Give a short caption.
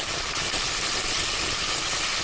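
Browned onions and water sizzling steadily in a cast-iron Dutch pot over hot charcoal briquettes: an even, hissing sizzle with a few faint ticks.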